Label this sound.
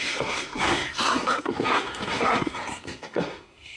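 dog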